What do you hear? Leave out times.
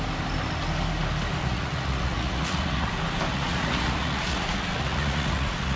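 Off-road 4x4's engine revving up and down under load as it climbs a muddy, rutted riverbank. Its pitch rises and falls repeatedly, with a few knocks along the way.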